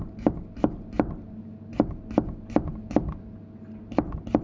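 Japanese kitchen knife slicing a yellow bell pepper into thin strips on a cutting board: a series of sharp taps as the blade meets the board, about two to three a second, with two short pauses.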